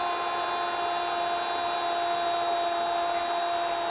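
A steady, held sound of several fixed pitches over a hiss, unchanging throughout, that cuts off near the end.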